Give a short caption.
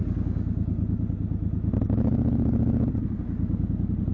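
Triumph Scrambler 1200 XC's 1200 cc parallel-twin engine pulling through city traffic, its pitch rising and dropping back several times as the bike accelerates, shifts and eases off.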